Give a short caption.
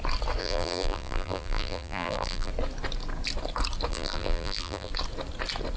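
A person eating noodles in a thick sauce close to the microphone.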